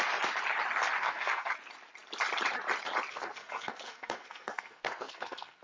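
Audience applauding, dense and loud at first, dipping briefly about two seconds in, then thinning to scattered claps toward the end.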